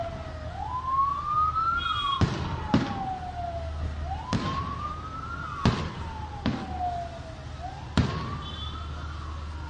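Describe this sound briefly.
A siren wailing.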